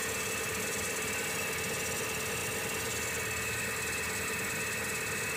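Hyundai Atoz four-cylinder engine idling after a cold start, with a loud, steady tek-tek ticking from the belt end of the engine. The owner thinks it could be a dry fan belt, or the timing belt or a worn timing-belt tensioner bearing or pulley.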